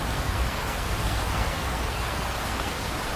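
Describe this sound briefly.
Steady rain, an even hiss over a low rumble.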